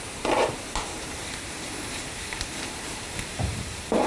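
Grated carrot and celery root being scraped off a cutting board into a frying pan: soft rustling and squishing of the shredded vegetables, with one sharp knock about a second in as the board taps the pan, and a few light ticks after.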